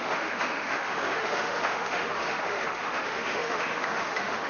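Theatre audience applauding, steady and sustained.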